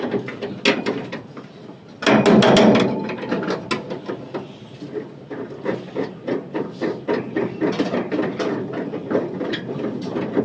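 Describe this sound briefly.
Hand tools clicking and clinking against the steel of a Swaraj 8100 combine harvester as the bolts holding its bed are undone.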